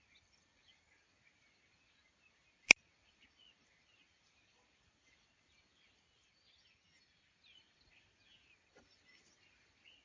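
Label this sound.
workshop handling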